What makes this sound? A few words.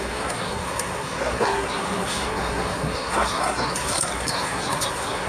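dog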